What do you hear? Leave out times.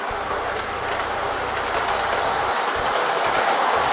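G-scale model freight train rolling along its track, its wheels clicking over the rail joints.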